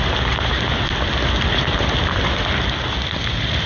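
Hard rain falling, with scattered sharp drop ticks close by, the loudest about half a second in, over a steady low rumble.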